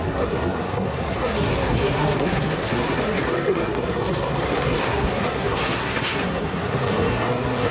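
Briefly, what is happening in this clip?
Passenger coaches of a train rolling past close by: a steady rumble of steel wheels on rail with clicking over the rail joints.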